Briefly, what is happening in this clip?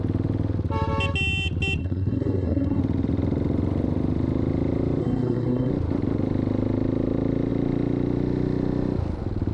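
KTM RC 390's single-cylinder engine running through a full Akrapovic exhaust while riding, its pitch rising in long sweeps under throttle and dropping back sharply several times. Short bursts of higher-pitched tones cut in over the engine now and then.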